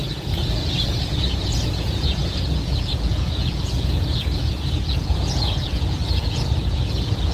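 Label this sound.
wind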